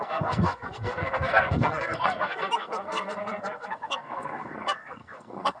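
Farmyard poultry calling, a dense run of calls over the first two or three seconds, then scattered sharp clicks and rustling.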